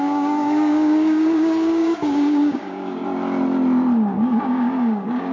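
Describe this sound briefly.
Porsche 911 GT3 rally cars' naturally aspirated flat-six engines at full throttle, in several separate passes with the pitch rising and falling through gear changes and lifts.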